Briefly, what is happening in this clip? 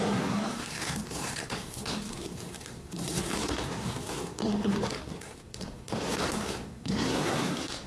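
Hands squeezing and crushing a pile of dry, brittle soap flakes. It is a dense crunchy crackle that swells with each grab and eases between them.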